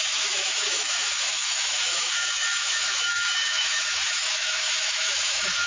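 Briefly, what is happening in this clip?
Compressed air hissing steadily from the vulcanizing machine's pneumatic cylinder, valve and air hose.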